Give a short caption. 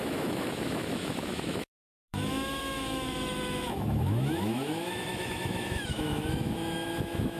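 Drag car running hard, heard from a camera on its hood.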